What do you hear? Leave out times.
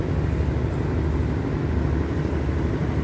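Steady low engine rumble of heavy traffic and motors, holding an even level throughout.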